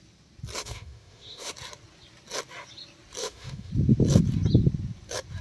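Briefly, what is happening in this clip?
Kitchen knife chopping fresh coriander on a plastic cutting board.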